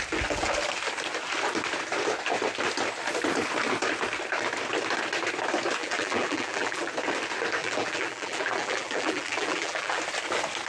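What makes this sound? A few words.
rain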